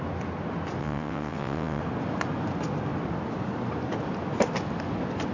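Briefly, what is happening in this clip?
Steady road traffic hum from the surrounding streets, with scattered light clicks and taps over it.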